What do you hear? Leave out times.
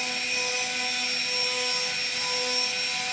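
The spindle of a CNC wood-carving router runs with a steady whine of several tones while its small carving bit cuts a wooden door panel.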